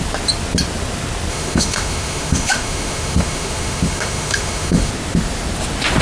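Marker tip tapping and squeaking faintly on a glass writing board as letters are written: irregular light taps, some with short high squeaks, and a brief rustle near the end.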